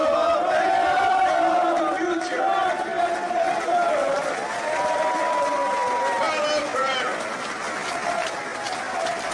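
Stadium crowd chanting and singing together, the voices held in long drawn-out notes. A single high held note stands out for a couple of seconds near the middle.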